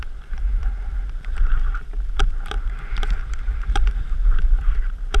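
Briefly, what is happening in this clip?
Wind rumbling on a helmet-mounted action camera's microphone during a fast descent through deep powder.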